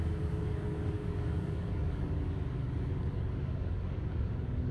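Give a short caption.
2007 BMW 335i's twin-turbo inline-six.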